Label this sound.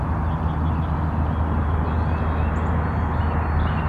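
traffic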